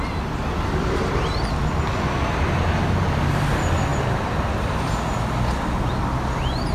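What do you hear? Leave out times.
Low steady rumble of a Class 172 diesel multiple unit's engines running at the station, with birds chirping over it.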